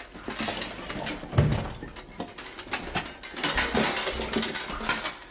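Plates of a suit of armour clinking and rattling irregularly as the wearer moves about, with a dull thump about a second in.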